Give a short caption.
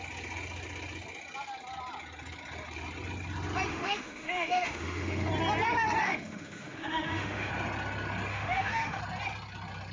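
Tractor diesel engines revving in repeated surges as they strain to tow a tractor stuck in mud, with men's voices over them.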